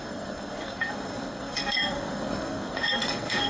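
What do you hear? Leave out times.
Light, ringing clinks in small clusters as a sun conure pecks at ice in its glass water bowl, beneath a toy hung with small metal bells.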